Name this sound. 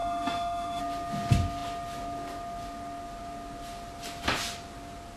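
bell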